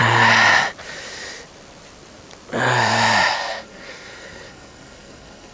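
A man breathing out hard twice, breathy sighs with a low voice falling in pitch, each about a second long and followed by a quieter breath in. The sound of strained effort while working tight screws loose.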